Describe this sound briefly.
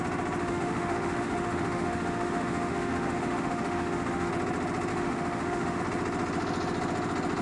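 Yanmar TF155 single-cylinder diesel engine running steadily, belt-driving a Puma 10 HP piston air compressor pump during a test run to pressurise its tank.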